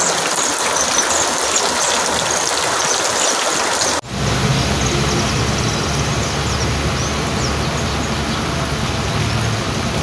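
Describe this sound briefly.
Floodwater rushing steadily, a continuous even wash of running water.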